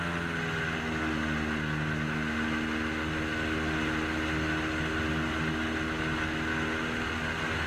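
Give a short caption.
Airboat engine and propeller running steadily at cruising speed.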